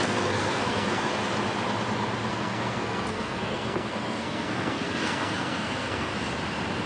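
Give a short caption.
Steady engine and road noise from riding in the back of a moving songthaew (baht bus), the pickup-truck taxi.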